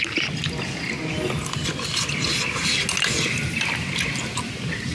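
Light clicks and taps of a bamboo stick and snail shells against each other while the snails are stuffed with filling, with a quick cluster of sharper clicks a little after three seconds in, over a steady background hiss.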